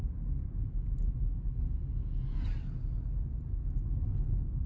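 Car running along a road, heard inside the cabin: a steady low rumble of engine and tyre noise. A brief higher sound about two and a half seconds in.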